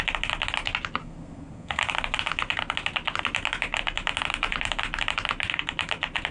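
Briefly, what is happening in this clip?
Fast continuous typing on a QK65 custom mechanical keyboard with Gateron Box Ink Black linear switches lubed with Krytox 205g0, GMK keycaps and an aluminium plate. A dense stream of keystrokes is broken by four brief pauses.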